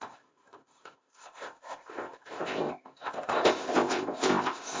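Cardboard toy box being handled and opened: a few light rustles, then, about two and a half seconds in, a long stretch of cardboard scraping and rubbing as the contents are slid out of the box.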